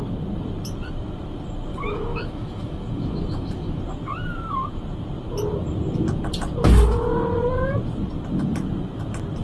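A mother cat calling her kittens with short meows, one every second or two, some sliding up and down in pitch. There is a single sharp knock about six and a half seconds in.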